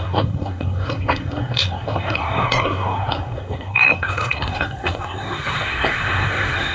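Chewing with small wet clicks, then about four seconds in a sharp clink of a glass bottle against a drinking glass, and cola pouring into the glass with a steady fizzing hiss for the last two seconds.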